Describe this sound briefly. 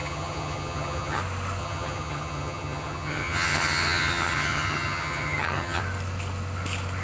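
A railway turntable rotating with a steam locomotive on it, over a steady low hum.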